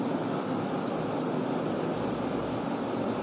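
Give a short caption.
Steady, even room hiss with no distinct events, the background noise of a small classroom recording.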